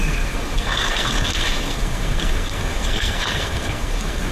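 Water splashing in two short bouts, about a second in and again about three seconds in, as a small fish just let go beside the kayak thrashes at the surface, over a steady low rumble.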